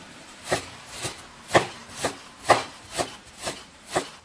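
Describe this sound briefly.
Chinese cleaver chopping raw pork on a wooden cutting board, mincing it.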